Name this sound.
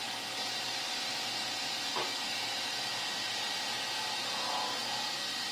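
milling machine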